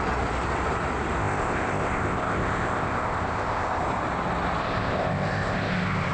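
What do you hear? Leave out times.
Jet engines of an Airbus A380 running at taxi power.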